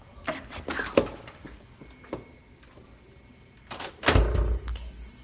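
A few light clicks and knocks, then a door swinging shut with a heavy thud about four seconds in.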